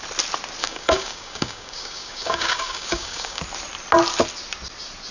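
Two sharp chopping strikes into wood, about three seconds apart, with lighter knocks and clicks between them.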